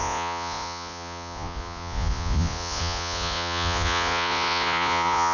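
Flymo Maxi Trim strimmer's two-stroke engine idling off choke while still cold, just after its carburettor was cleaned. It falters and goes quieter for a few seconds with a few low thuds, then picks back up to a steady idle near the end.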